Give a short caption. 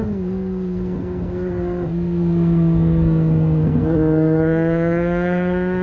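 Triumph Street Triple 675's inline three-cylinder engine through a LeoVince GP 3-2 exhaust with dB-killer, heard from on the bike while riding. The revs climb and drop again and again as it accelerates.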